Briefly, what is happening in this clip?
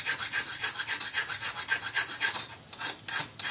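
Small flat hand file rasping back and forth on a steel fish hook held in pliers, filing down its point and barb. It starts with a few scattered strokes.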